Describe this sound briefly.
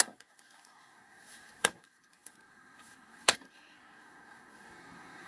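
Underhand chop.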